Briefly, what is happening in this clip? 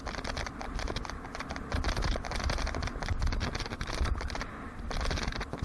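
Mountain bike riding a dirt track: tyres crunching over dirt and grit, with the bike rattling and clicking over the bumps and low thumps.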